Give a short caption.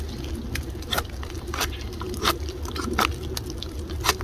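Small D2 tool-steel axe-card blade, lashed onto a stick handle, skinning bark off a branch in short scraping strokes.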